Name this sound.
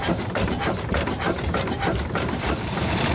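stationary engine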